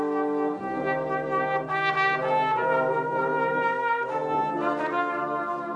Mellbecks, Kirkby Stephen, UK - Band Practice
Kirkby Stephen Brass Band plays The Concierto de Aranjuez by Joaquín Rodrigo. This rehearsal wasn't the full band but has a lovely cornet solo.
North West England, England, United Kingdom